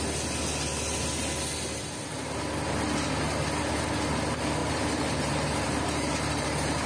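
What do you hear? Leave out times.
Steady, loud drone of an asphalt mixing plant's machinery: electric drive motors and conveyors running, mixed with the diesel engines of a wheel loader and a dump truck.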